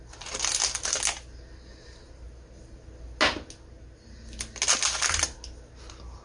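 Small crystal moon-phase discs being handled and set down on a tabletop board: two short stretches of sliding and rustling, and one sharp click about three seconds in.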